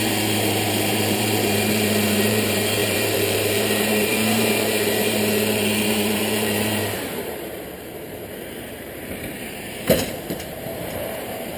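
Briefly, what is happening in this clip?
Backpack leaf blower engine running steadily.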